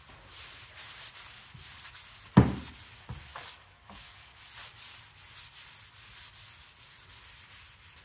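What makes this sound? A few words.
hand sanding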